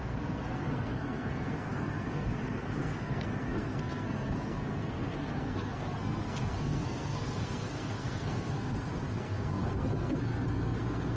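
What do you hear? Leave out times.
Car engine and road noise heard from inside the cabin while driving, a steady low rumble.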